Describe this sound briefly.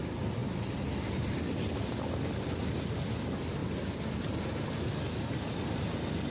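Motorcycle riding through floodwater: a steady engine hum under the continuous splashing wash of water thrown up by the wheels, with wind buffeting the microphone.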